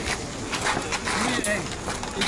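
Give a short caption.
Distant voices of players and coaches calling out across an open ball field, with scattered sharp clicks and knocks at irregular moments.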